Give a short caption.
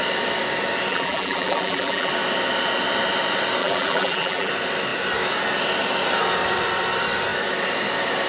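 Hair dryer on low fan with cool air, blowing poured acrylic paint out into a bloom.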